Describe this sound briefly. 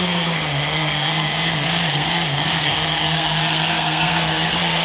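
Diesel pickup truck engine running at full throttle under heavy load while pulling a weight-transfer sled.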